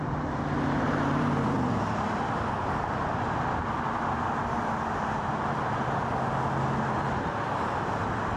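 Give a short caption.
Large jet airliner taking off.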